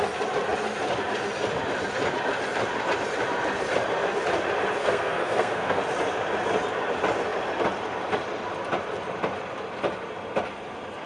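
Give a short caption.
Small narrow-gauge steam tank locomotive passing with a short train of wagons.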